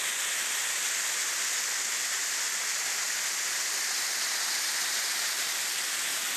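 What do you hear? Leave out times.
Small waterfall pouring and splashing over rocks, a loud, steady rush of water heard close up.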